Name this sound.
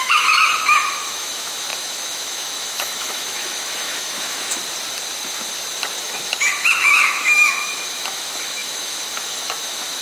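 junglefowl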